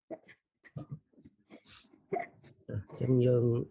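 Speech only: short broken voice sounds and breaths, then a man's voice starting a steady recitation about three seconds in.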